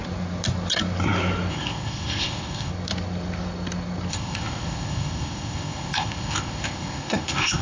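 Stanley knife scoring and cutting across a hive's viewing panel along a straight edge: light scraping and scattered sharp clicks as the blade works through. A faint low hum runs underneath.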